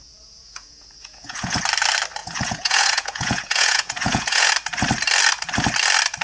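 Husqvarna 450 chainsaw's recoil starter rope being pulled again and again, starting about one and a half seconds in at a bit more than one pull a second. Each pull is a rattling whirr of the starter and the engine being cranked. The saw is flooded, and the cranking pumps fuel out of the engine.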